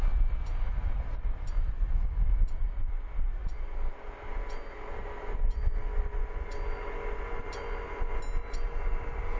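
A train passing close by: a loud rumble with a sharp click about once a second. A steady whine joins about halfway through.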